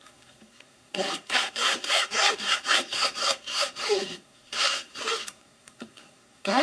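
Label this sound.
file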